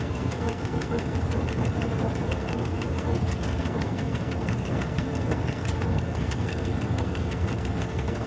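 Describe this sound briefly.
Cab noise of an FS E.636 electric locomotive running along the line: a steady mix of traction-motor drive and wheels on the rails, with a constant hum and fine rattling.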